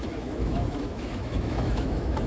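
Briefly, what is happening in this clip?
Old-style passenger train running along the track: a steady rumble with the wheels clacking over the rail joints, heard through an open carriage window.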